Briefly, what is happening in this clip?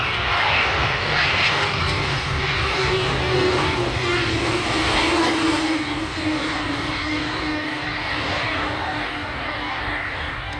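Airbus A310 airliner's twin jet engines and rushing air as it touches down and rolls out along the runway.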